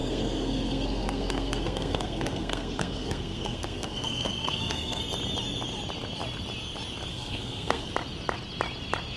United States Minor Outlying Islands - Laysan albatross soundscape ...
Laysan albatross soundscape ... Sand Island ... Midway Atoll ... laysan albatross calls and bill clapperings ... white terns ... canaries ... open lavalier mics either side of a fur covered table tennis bat used as a baffle ... wind thru iron wood trees ... background noise ...
18 March 2012, 08:00